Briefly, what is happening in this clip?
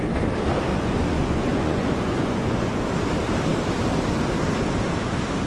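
Ocean surf breaking and its foamy wash sliding up the sand, with wind on the microphone.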